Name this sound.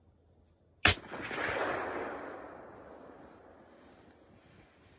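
rifle shot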